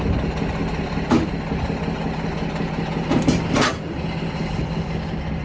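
Semi truck's diesel engine idling steadily, heard close beside the drive wheels, with a few brief knocks in the middle.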